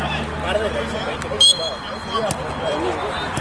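Voices of players calling across a football pitch, with one short, sharp blast of a referee's whistle a little under one and a half seconds in, the loudest sound; a laugh near the end.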